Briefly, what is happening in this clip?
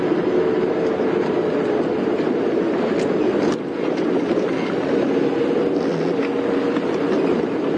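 Safari game-drive vehicle driving along a dirt track: its engine runs with a steady drone.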